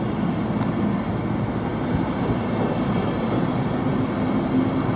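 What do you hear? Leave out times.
Intercity train hauled by a DB electric locomotive running past.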